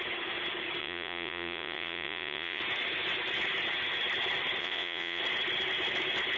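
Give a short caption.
Metal lathe running and turning a round metal bar against the cutting tool.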